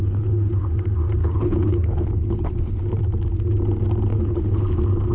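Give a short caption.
Steady wind rumble on an action-camera microphone over the rattle and crunch of a mountain bike riding fast down a rough dirt singletrack.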